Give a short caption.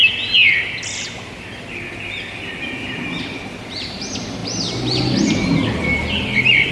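A bird singing.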